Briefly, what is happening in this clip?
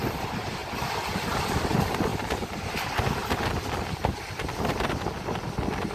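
Passenger train coach running at speed.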